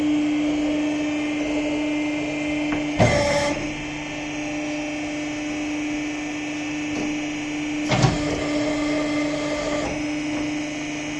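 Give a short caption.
Varmo cattle feeding machine running with a steady hum as it dispenses hay along the feed alley, with three sharp knocks spread through.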